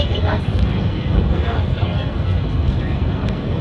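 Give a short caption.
Cabin noise of a moving Walt Disney World Mark VI monorail: a steady low rumble from the running train, with indistinct passenger chatter over it.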